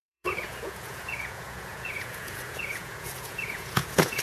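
Padded sparring swords clashing: three sharp knocks in quick succession near the end. Behind them, short, high, falling chirps repeat about twice a second.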